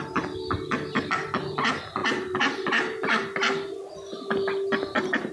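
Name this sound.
duck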